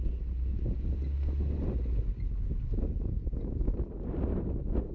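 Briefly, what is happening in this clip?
Mazda Miata's four-cylinder engine being driven hard on a dirt road.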